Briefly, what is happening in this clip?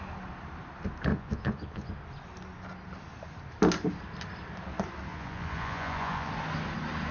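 A handful of sharp clicks and clacks as a screwdriver and small metal parts are handled on an RV roof vent fan's lid arm hardware, over steady background noise that swells and fades.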